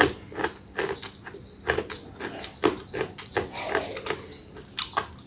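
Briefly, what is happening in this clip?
Close-up chewing of a mouthful of crispy fried salted fish and rice.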